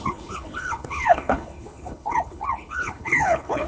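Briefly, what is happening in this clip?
Young puppies whimpering.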